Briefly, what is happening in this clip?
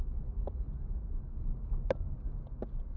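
Car driving, heard from inside the cabin: a steady low engine and road rumble.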